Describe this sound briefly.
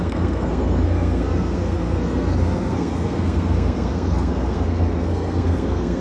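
A steady low rumble of outdoor ambience.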